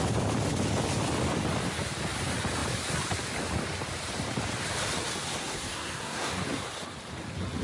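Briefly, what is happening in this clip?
A car driving through deep floodwater, water rushing and spraying along its side, with wind buffeting the microphone.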